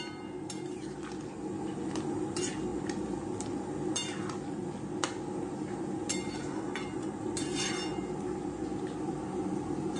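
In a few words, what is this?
spoon and pot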